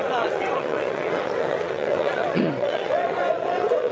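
A crowd of spectators talking and calling out over one another, many voices at once.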